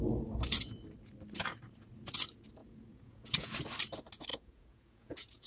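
Pizza-cutter wheel rolling through puff pastry on parchment over a wooden table in several short strokes with pauses between, with metal bangles on the cutting wrist clinking.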